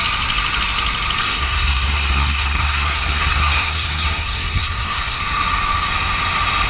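Road traffic, with vehicle engines running steadily and a heavy truck drawing near toward the end.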